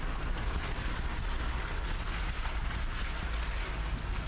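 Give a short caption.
Jeep driving through a water-filled stretch of trail, its engine running under a heavy, steady wash of splashing and spraying water.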